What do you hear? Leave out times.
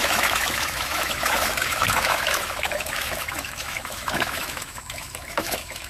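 Water and small fish pouring out of a fishing net into a plastic crate.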